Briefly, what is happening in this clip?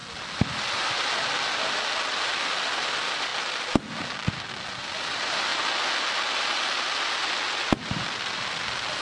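Fireworks display.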